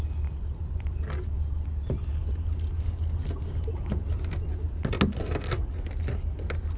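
Knife cutting up a redear sunfish (shellcracker) for cut bait on a plastic cutting board: scattered scrapes and clicks, with a louder cluster about five seconds in, over a steady low rumble.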